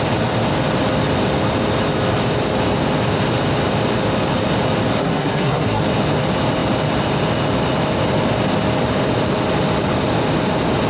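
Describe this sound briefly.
Steady cabin noise of an Embraer 175 climbing out after takeoff: its wing-mounted GE CF34 turbofans running at climb power with rushing airflow, under a steady two-note hum.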